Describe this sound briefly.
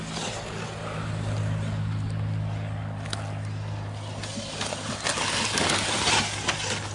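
Traxxas UDR 1/7-scale RC desert truck with a brushless motor, driven on 4S over rough, rutted dirt: its motor and tyres on the bumps, heard from the transmitter under a steady low hum.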